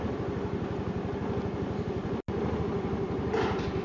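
A motor vehicle's engine running steadily, a low sound with a fast, even pulse, broken by a momentary dropout just past halfway.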